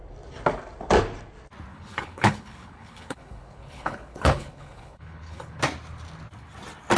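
Skateboard tricks on concrete: a series of sharp cracks as the deck's tail is popped and the board and wheels slap back down, with the loudest landings about half a second in, halfway through and near the end.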